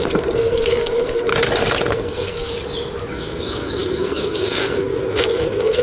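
Outdoor ambience of small birds chirping in quick runs of short high calls, over a steady low hum.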